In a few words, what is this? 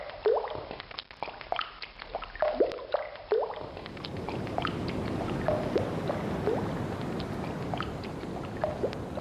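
water drip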